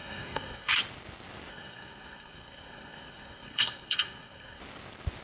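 A few separate computer keyboard keystrokes: one key press about a second in, then two quick presses about four seconds in, with a few faint ticks near the end. The keys are Enter to run an apt install command, then 'y' and Enter to confirm the install prompt.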